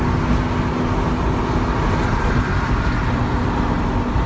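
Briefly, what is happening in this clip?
Porsche 928 S4's 5.0-litre V8 and tyre noise heard from inside the cabin while cruising on a highway: a steady drone with a faint constant engine tone.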